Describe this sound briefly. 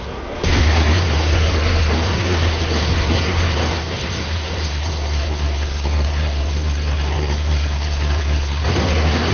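Large band sawmill running and sawing a wide trembesi (rain tree) slab: a steady low drive hum under a constant hiss of the blade in the wood. The tone shifts abruptly a few times.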